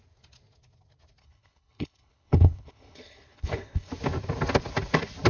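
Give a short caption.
Handling noise in the cabinet under a kitchen sink: hands rustling paper towels and knocking against the plastic drain pipes and cabinet.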